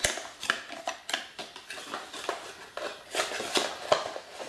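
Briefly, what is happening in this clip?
Hands opening a boxed toy's packaging: scattered clicks, taps and rustling of cardboard and plastic.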